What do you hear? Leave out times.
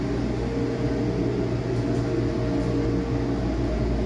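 Mack MP8 13-litre inline-six diesel engine running steadily at a constant speed on a test stand. The seller says it runs excellent.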